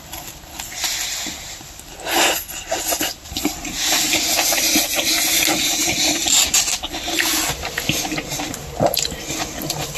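A person quietly chewing a bite of pizza: faint mouth and chewing sounds with scattered small clicks.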